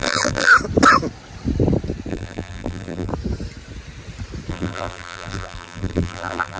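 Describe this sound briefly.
River water sloshing and lapping around people wading neck-deep, with an uneven low rumble of wind buffeting the microphone.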